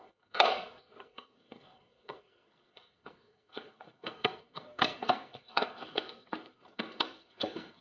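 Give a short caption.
Cardboard retail box and plastic packaging being opened and handled by hand.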